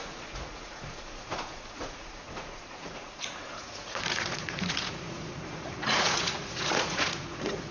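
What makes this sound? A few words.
plastic packaging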